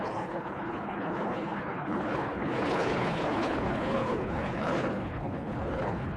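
Aircraft flying past, a loud continuous roar that is strongest about two and a half seconds in.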